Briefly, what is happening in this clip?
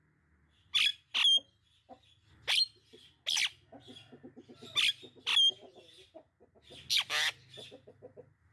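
Javan myna calling.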